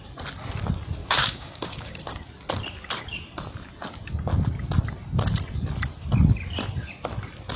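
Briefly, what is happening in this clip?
Outdoor ambience of people walking: faint, indistinct voices in the distance and scattered footstep clicks on a paved walkway.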